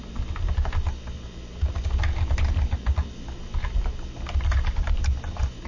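Computer keyboard typing in several short bursts with brief pauses between them, the keys clicking as a name and an email address are entered.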